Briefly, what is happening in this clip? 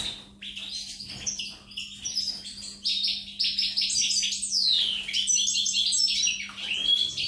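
European goldfinch singing: long runs of fast, high, twittering trills and chirps, broken by a few short pauses.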